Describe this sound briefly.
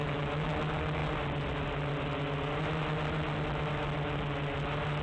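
Blade 350 QX quadcopter's four brushless motors and propellers in flight, a loud steady whirring buzz heard close up, as from a camera on the craft. Its pitch wavers slightly up and down as it flies.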